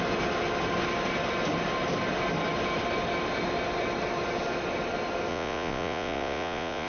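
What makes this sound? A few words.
diesel locomotive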